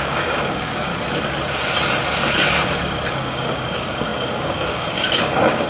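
Gas brazing torch flame hissing steadily while a filler rod is melted into a steel lap joint, the hiss swelling briefly about two seconds in and again near the end.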